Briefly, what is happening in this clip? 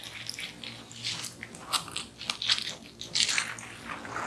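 Hands massaging fruit pulp over bare skin: faint, sticky, wet contact noises made of many irregular little clicks and rustles.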